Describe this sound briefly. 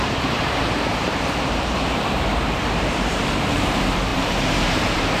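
Steady rain and road traffic on wet pavement: a continuous hiss of rain and tyres with a low rumble, and a low engine hum that swells and fades as vehicles pass.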